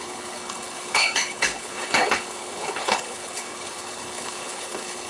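Sliced onions and red and green bell peppers sizzling in a skillet with seared steak, with a few clinks and scrapes of a metal spoon against the pan.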